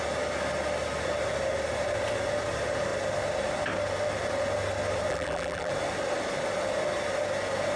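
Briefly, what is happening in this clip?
Steady blowing roar of a gas forge burner running.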